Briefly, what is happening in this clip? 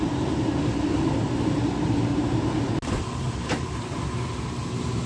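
Steady stove-top cooking noise as a thin mixture simmers in a wok, broken by a few sharp knocks of a metal ladle against the pan.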